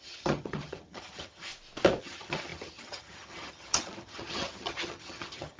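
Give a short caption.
Clothing rustling and shuffling with irregular small knocks as a man hurriedly pulls off his trousers, with his breathing mixed in.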